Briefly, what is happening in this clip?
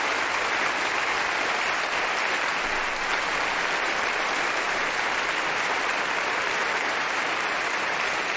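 Crowd applauding.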